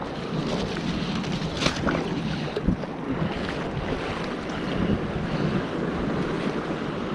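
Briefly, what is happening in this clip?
Shallow sea surf washing and lapping around a person standing in the water, with wind buffeting the microphone.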